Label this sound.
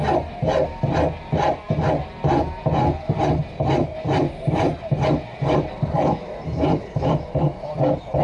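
angle grinder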